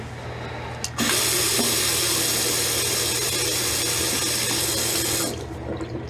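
A tap running into a ceramic washbasin. A click sounds about a second in, then a steady gush of water runs for about four seconds and cuts off.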